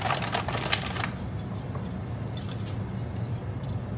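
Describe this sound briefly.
A wire whisk stirring grape juice and pectin in a stainless steel pot, clicking rapidly against the metal.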